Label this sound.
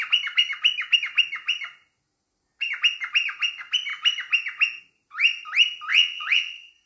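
cockatiel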